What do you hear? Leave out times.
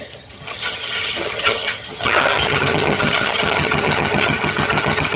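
Small 2 hp tiller engine being pull-started cold on choke.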